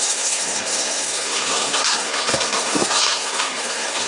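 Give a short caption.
Hand sanding.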